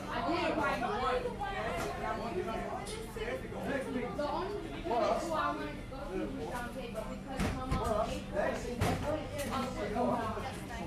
neoscenes: lunch at pizza place